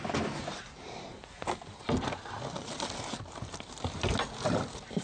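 Handling and rummaging noise: rustling and crinkling with several sharp knocks and clicks as objects are picked up and moved. The sharpest knock comes about two seconds in, and two more follow close together near the end.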